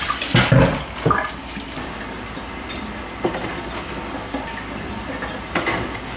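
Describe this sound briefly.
Kitchen tap running and splashing into a stainless steel sink and a glass bowl as cherries are rinsed by hand, in loud surges.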